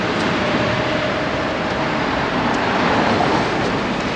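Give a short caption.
Busy city street traffic: cars driving past one after another, with tyre and engine noise swelling and fading as each vehicle goes by.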